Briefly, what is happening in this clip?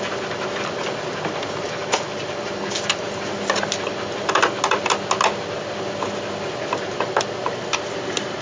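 Light clicks and taps of a plastic security camera being handled and adjusted on its wall mount.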